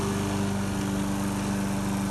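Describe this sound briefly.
Briggs & Stratton Quantum single-cylinder flathead engine on a walk-behind lawn mower running steadily.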